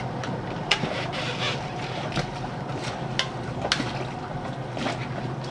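Steady ambient noise aboard a sailboat: a constant low hum under a wash of wind and water, with a few scattered sharp clicks and taps, two of them louder, about half a second in and near the middle.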